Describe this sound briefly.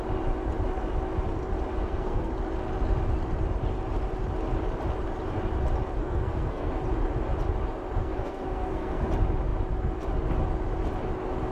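Fat-tire electric bike riding at a steady speed: a steady, even hum holding one pitch, over a low rumble of wind on the microphone.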